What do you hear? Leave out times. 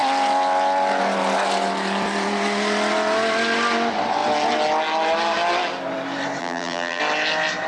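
Several race car engines accelerating hard as the cars pass in a race, their notes climbing through the gears with a drop at each upshift, several cars overlapping.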